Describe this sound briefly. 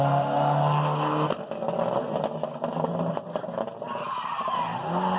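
Rally car engine at full throttle on a special stage.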